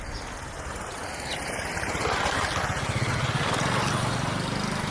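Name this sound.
vehicle engine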